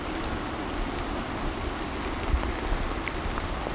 Union St, Newcastle upon Tyne, UK - Ouseburn/City Stadium
Walking Festival of Sound
13 October 2019
Sound of train and rain